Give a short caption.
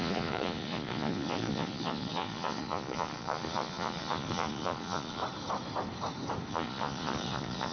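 Steam-hauled heritage train pulling away and running, heard from an open carriage window: steady rumble and hiss of the coaches on the track.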